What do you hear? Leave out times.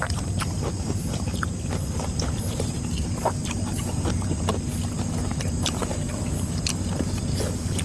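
People eating fried chicken and rice by hand: scattered small clicks and crunches of chewing and handling food. Behind them is a steady high-pitched insect chorus.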